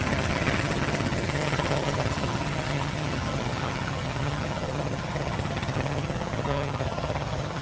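Sikorsky VH-60N WhiteHawk helicopter running steadily in flight: its twin turboshaft engines and rotors make a constant loud drone with a fast, even rotor beat.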